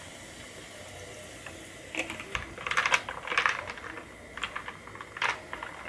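Wooden stirrer clicking and clinking against a glass as a sparkling-water drink is stirred. The clicks come in quick uneven clusters starting about two seconds in.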